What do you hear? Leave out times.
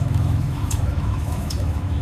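Scattered crisp clicks and light rustling of fresh water chive stems handled and pulled apart by hand, over a low steady hum.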